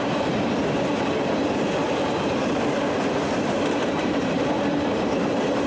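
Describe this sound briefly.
Norfolk Southern freight train's open-top hopper cars rolling past close by: a loud, steady rumble of steel wheels on the rails.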